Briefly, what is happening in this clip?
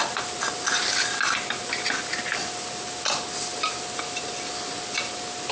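Light metal clicks and taps from hands handling and fitting parts on a Honda CBR1000F motorcycle engine's crankcase as the shifter-cover gasket and cover go on. The clicks are scattered.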